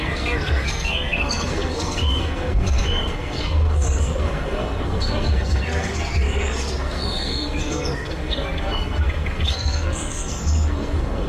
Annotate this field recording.
20:45 Brno, Lužánky, (remote microphone: AOM5024/ IQAudio/ RasPi2)